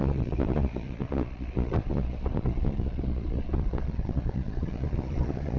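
Strong wind buffeting the microphone in irregular gusts, over the wash of sea surf on the beach.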